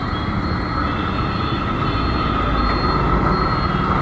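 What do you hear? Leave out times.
Steady road-traffic noise in slow city traffic, with a scooter engine running at low speed underneath.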